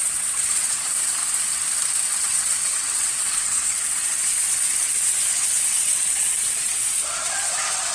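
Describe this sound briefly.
A steady high hiss runs throughout, with a few faint clicks.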